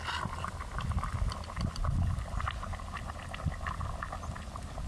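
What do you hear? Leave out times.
A pot of abgoosht, a lamb and potato broth, bubbling steadily at a boil over a wood fire.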